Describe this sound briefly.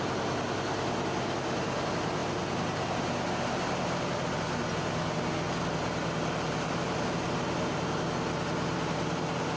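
Ship's engine-room machinery running steadily: a loud, even drone with several constant hum tones.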